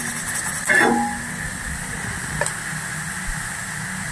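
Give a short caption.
A steel spatula pressing a roti on an iron tawa.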